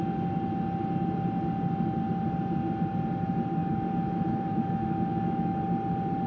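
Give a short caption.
Boeing 777-200 turbofan engine heard from inside the cabin in flight: a steady, even drone with a steady high whine on top and no change in pitch.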